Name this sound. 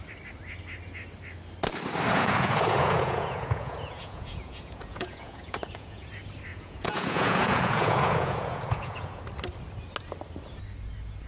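gunshot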